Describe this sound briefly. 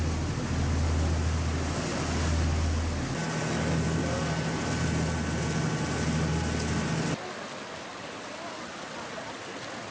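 Boat engine running with water rushing past the hull, under a heavy, uneven low rumble.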